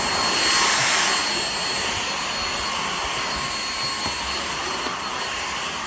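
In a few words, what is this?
vacuum cleaner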